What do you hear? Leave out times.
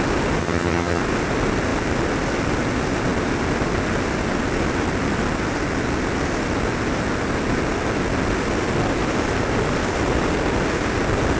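Radio-controlled F-86 Sabre model jet in flight, heard from a camera on its canopy: a steady rush of airflow and power-unit noise.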